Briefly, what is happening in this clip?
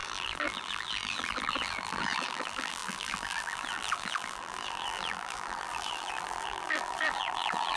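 A flock of young chickens clucking and cheeping, with many short calls overlapping.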